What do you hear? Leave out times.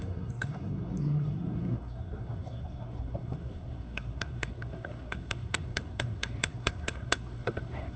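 Metal spatula working in a wok of chicken pieces: first a run of sharp clicks as it taps against the bowl and the wok while the seasonings go in.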